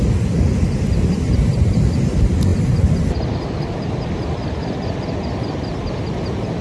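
Night-time outdoor ambience: an insect chirps high in a quick, even rhythm over a low, uneven rumble that eases after about three seconds.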